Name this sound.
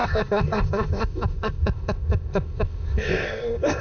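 laughter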